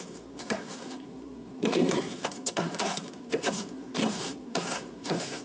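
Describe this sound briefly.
Bare hands scraping and scooping thick frost inside a freezer: a long run of short, irregular scrapes and crunches, with a steady low hum underneath.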